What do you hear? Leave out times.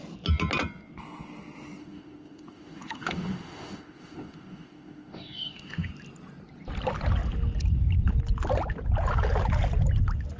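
Handling noises in a kayak.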